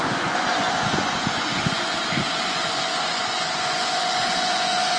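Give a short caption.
A steady mechanical hum with one constant tone, over an even wash of outdoor noise, with a few faint clicks scattered through.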